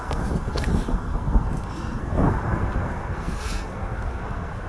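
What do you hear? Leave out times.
Wind buffeting a phone's microphone, with faint knocks and rubbing from the phone being handled.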